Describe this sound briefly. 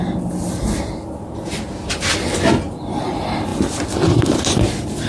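Light handling noises: scattered soft knocks and rustles over a low room hum.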